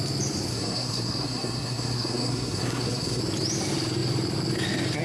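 Steady high-pitched drone of forest insects, with a couple of short rising chirps above it.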